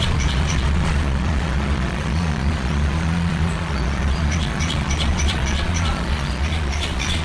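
A squirrel gives rapid, repeated sharp chattering calls, several a second: one run at the start, then a faster run from about four and a half seconds in. This is a mating call. Under it runs a steady low rumble of city traffic engines.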